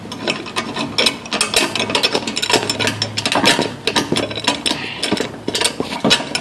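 Irregular metallic clicks and knocks of a steel C clamp and hand tools being handled against a ride-on mower's steel deck.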